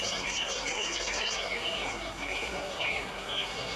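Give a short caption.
Small birds chirping, with quick runs of repeated high notes, over a steady background hiss.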